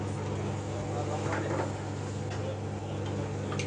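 Steady low hum of a commercial kitchen range hood's exhaust fan, with a few light clinks and scrapes of a metal spatula against the frying pan.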